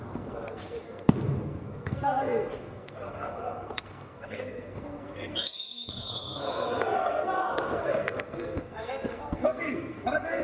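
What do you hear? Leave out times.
Players shouting during an indoor five-a-side football game, with repeated sharp thuds of the ball being kicked and striking the boards, echoing in a large hall.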